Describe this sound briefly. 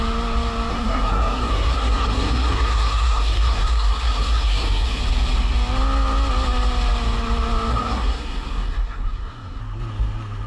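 Formula Student race car's engine heard from on board, its revs climbing and falling again and again as the car accelerates and brakes through the corners.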